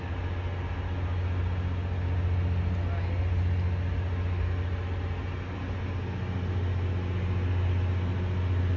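Steady low rumble of a cruise ship under way, heard out on a cabin balcony, with a haze of open-air noise over it.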